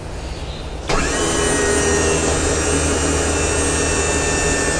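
Electric motor of a bus-mounted motorcycle lift, switched on from its wired remote about a second in and running with a steady whine as it raises the platform.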